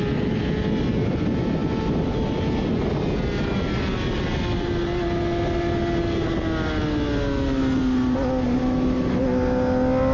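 Motorcycle engine running steadily at high revs over a continuous rush of wind and road noise. The engine note sags slowly about seven seconds in, then climbs again near the end.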